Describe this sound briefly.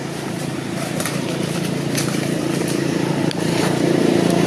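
A motor vehicle passing by.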